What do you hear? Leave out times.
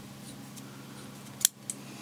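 Small fly-tying scissors snipping a spun reindeer-hair fly body, trimming it: about eleven short, sharp snips, a few at a time with pauses between, over a low steady hum.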